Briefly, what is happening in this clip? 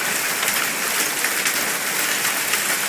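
Small hailstones pelting down onto a mulch bed.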